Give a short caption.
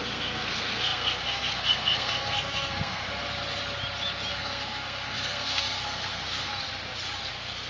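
Massey Ferguson 260 tractor's three-cylinder diesel running steadily under load while pulling a disc harrow through dry soil, growing slightly fainter as it moves off.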